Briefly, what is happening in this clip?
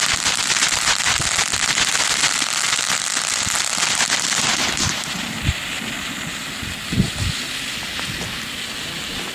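Black Cat Tropical Thunder ground fountain firework spraying sparks with a loud hissing crackle.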